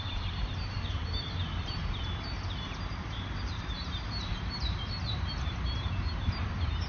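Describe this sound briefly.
Songbirds chirping and whistling, many short calls from several birds, over a low steady rumble.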